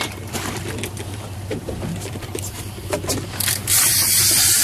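Rapid mechanical clicking from a Penn 30 lb big-game fishing reel as it is worked under load against a hooked bluefin tuna, over a steady low hum. About three and a half seconds in, a loud hiss takes over for about a second and a half.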